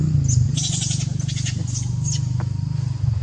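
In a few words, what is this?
engine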